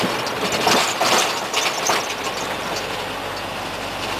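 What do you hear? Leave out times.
Inside the cab of a moving Scania 124L 420 truck: its straight-six diesel running steadily under road and wind noise, with scattered rattles and knocks from the cab.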